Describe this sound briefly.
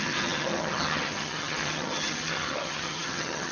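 Hyundai-Kia SKT-21 CNC turning centre running as it cuts hardened 60 HRC material, giving a steady machine hum with several steady tones and a few faint ticks.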